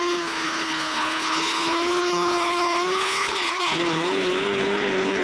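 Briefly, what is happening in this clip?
Engines of modified 1500cc garden pulling tractors running hard at high revs as they drag a weight-transfer sled. The pitch wavers throughout and sags.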